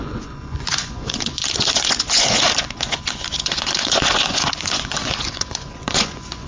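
A trading card pack's foil wrapper (2019-20 NBA Hoops Premium Stock) being torn open and crinkled, with a sharp click about halfway through.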